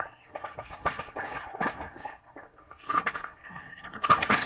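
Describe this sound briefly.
Domestic chickens clucking in short, irregular bursts.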